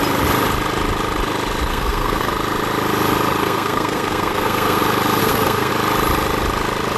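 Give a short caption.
Small petrol engine of a walk-behind tiller running steadily under load while tilling soil, with a few brief louder swells.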